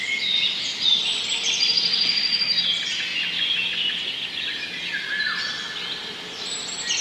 Sudeikiai, Lithuania, at Alausas lake
birds and everything at the lake
Utenos rajono savivaldybė, Utenos apskritis, Lietuva